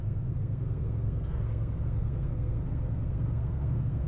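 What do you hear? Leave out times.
Heavy truck's diesel engine droning steadily under load while driving, heard from inside the cab, with road noise.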